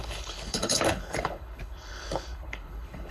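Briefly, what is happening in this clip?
Rummaging among parts, rags and tools on a workbench: rustling broken by clinks and knocks of small hard objects.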